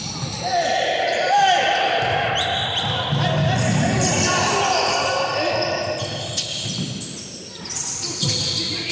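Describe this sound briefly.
Sounds of a basketball game in a gym: the ball bouncing on the hardwood court, shoes squeaking in short high chirps, and players calling out, all echoing in the large hall.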